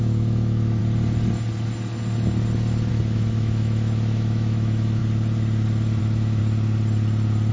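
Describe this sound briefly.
Chevrolet Malibu engine idling steadily on a test run after a starter replacement.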